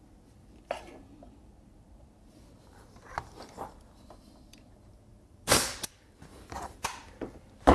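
Nail gun firing nails into the wooden jig: two sharp loud shots about two seconds apart in the second half, with lighter clicks and knocks of the tool and workpiece being handled between them.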